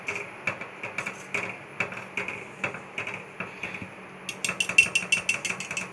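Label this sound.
whisk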